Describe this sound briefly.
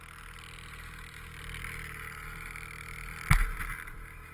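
Ski-Doo two-stroke snowmobile engine running steadily at low revs.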